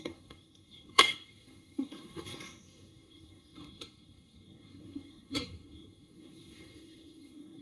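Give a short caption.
Metal tyre levers clinking and scraping against a motorcycle's cast alloy wheel rim as the tyre bead is levered onto it. A few separate sharp clinks.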